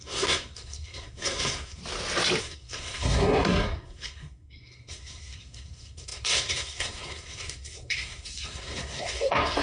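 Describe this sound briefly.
Glass jars and utensils being handled on a kitchen counter: scattered clinks and knocks with quieter handling noise between them.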